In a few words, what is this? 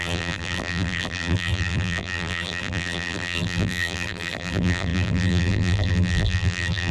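air compressor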